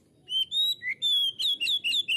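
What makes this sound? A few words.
magpie-robin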